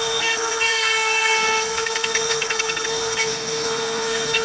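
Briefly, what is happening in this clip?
Hand-held electric rotary tool (die grinder) with a small engraving bit, running at a steady high-pitched whine while its bit scratches lines into a stone slab in short strokes.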